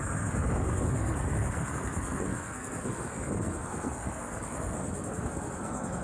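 Helicopter in flight heard from a distance as a low, uneven rumble, over a steady high-pitched insect buzz.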